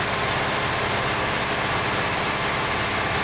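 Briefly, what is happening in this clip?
The Cummins DMF14HZ straight-six diesel engine of a KiHa 47 diesel railcar, free-revved with no load.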